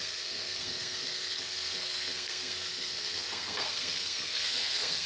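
Onions, capsicum and tomatoes with ground spices sizzling in oil in a non-stick kadai while a wooden spatula stirs them. The spatula knocks against the pan twice in the second half, and the sizzle grows a little louder.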